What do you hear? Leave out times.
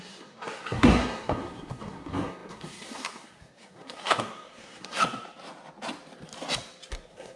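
Cardboard box and packaging being handled: irregular knocks and thunks of cardboard.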